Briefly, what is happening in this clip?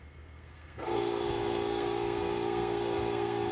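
Rewound 2 HP two-pole motor of a Motomil air compressor switched on.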